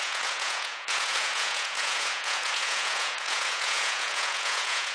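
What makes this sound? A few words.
firecrackers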